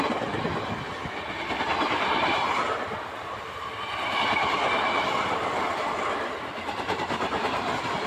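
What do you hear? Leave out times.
Indian Railways WAP-4 electric locomotive sounds its horn as it approaches at speed.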